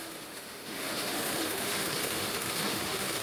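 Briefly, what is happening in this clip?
Cassava harvester running.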